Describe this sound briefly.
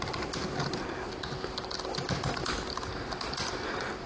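Typing on a MacBook laptop keyboard: faint, irregular keystrokes in quick runs with short pauses between.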